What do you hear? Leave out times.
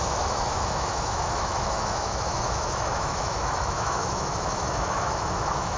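A steady chorus of chirping insects.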